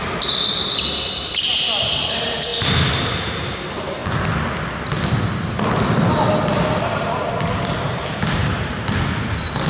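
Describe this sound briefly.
Sounds of a basketball game on a hardwood court in a large hall: a ball bouncing on the floor, short high sneaker squeaks, and players' voices calling out.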